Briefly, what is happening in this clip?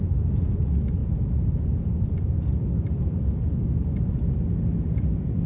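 Jet airliner's engines at takeoff thrust heard from inside the cabin over the wing: a loud, steady low rumble through the takeoff roll and lift-off.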